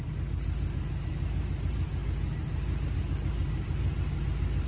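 Oldsmobile 403 cubic-inch V8 idling steadily at a low idle, with a slight lope to its beat.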